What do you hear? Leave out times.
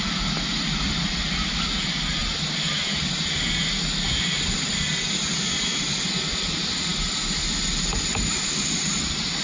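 Steady high-pitched outdoor hiss.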